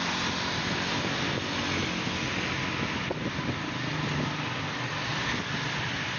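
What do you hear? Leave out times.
Motorcycle running steadily on the move, heard from the bike itself, under a continuous rush of air and road noise.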